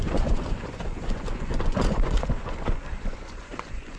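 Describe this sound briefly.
Mountain bike riding down a forest singletrack: tyres rolling over dirt, roots and rocks with frequent knocks and rattles from the bike.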